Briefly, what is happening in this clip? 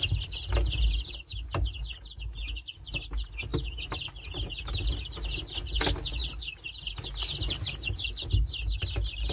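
A brood of chicks peeping continuously in many overlapping short, high calls as they peck at and snatch pieces of a calcium supplement. A low rumble runs underneath.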